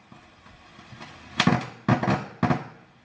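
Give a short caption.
Trolley speaker crackling with a string of loud, irregular pops through its loudspeaker as circuit ground is touched to a potentiometer's metal shell. The pops are noise from the shell leaking into the signal path, because the potentiometer's tracks leak to its shield casing from damp.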